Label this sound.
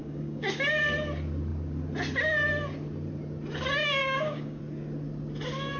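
cat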